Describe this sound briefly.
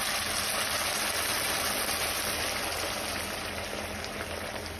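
Butter and oil sizzling in a nonstick frying pan as rice toasts in the fat and is stirred with a silicone spatula. The sizzle comes in stretches.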